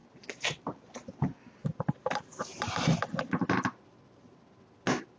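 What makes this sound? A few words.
cat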